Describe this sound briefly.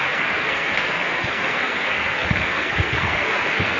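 Heavy downpour: a steady, dense rushing hiss of rain.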